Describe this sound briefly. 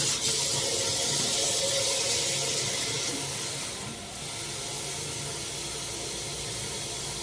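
Kitchen tap running into a bowl in the sink, filling it with water for the cooking pot.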